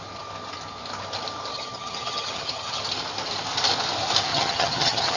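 Lego toy train running on its plastic track: a steady rattle of small clicks that gets louder about three and a half seconds in.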